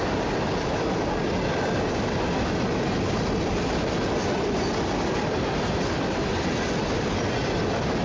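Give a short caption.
Freight train of tank cars and covered hoppers rolling past close by at a grade crossing: a steady, loud rolling noise of steel wheels on rail, with occasional clicks from the wheels.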